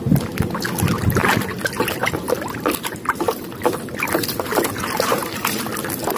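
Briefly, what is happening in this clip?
A hand swishing and scrubbing a plastic toy shield in a plastic tub of muddy water, with many small, irregular splashes.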